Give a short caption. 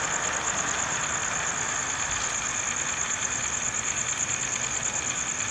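Car engines idling steadily under a constant high-pitched tone.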